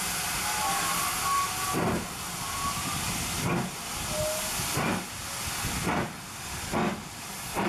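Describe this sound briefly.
GWR Hall class steam locomotive No. 5960 hissing steam.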